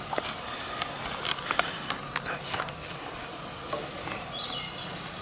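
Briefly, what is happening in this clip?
Flying insects buzzing.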